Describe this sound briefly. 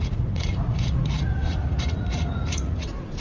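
Mechanical work on small metal parts: a cluster of sharp metal knocks.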